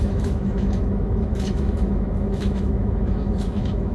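A plastic fork picking through salad in a plastic clamshell container, with a handful of short clicks and crisp rustles of lettuce as he eats, over a steady low hum.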